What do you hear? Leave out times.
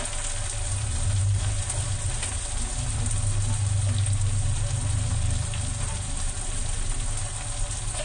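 Vegetables frying in an iron kadai, a steady sizzling hiss.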